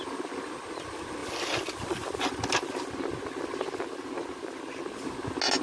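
Steady low background hum, with light handling rustles of a nylon cord on a tabletop and one sharp click near the end as the cord is picked up.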